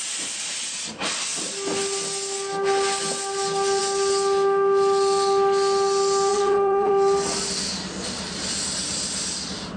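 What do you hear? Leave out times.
Steam locomotive hissing loudly as it releases steam, with steam whistle blasts.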